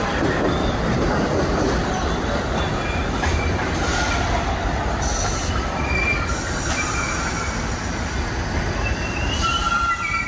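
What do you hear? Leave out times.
New York City subway trains running through the station: a steady rumble of steel wheels on rail.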